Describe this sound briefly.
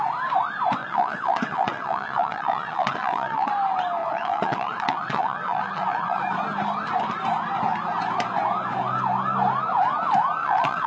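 Several emergency vehicle sirens sounding at once.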